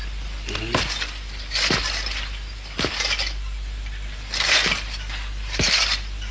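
A series of sharp cracks, about one every second, each trailed by a short hiss, over a steady low hum.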